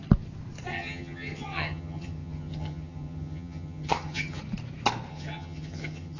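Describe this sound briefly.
Pickleball paddles striking a plastic pickleball during a rally.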